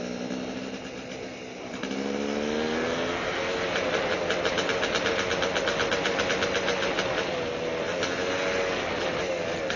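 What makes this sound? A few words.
dirt bike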